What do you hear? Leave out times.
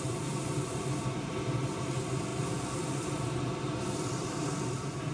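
Wood lathe running steadily with a motor hum while 180-grit abrasive is held against the spinning Manchurian pear bowl.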